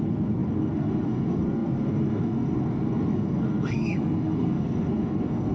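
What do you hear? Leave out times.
Steady cabin roar of a Boeing 777-300ER in the climb, from its GE90 turbofan engines and the airflow, heard inside the passenger cabin by the wing.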